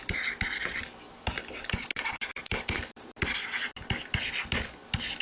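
Stylus tapping and scratching on a tablet while handwriting: a faint run of irregular clicks and light scrapes, with a few sharper taps about halfway through.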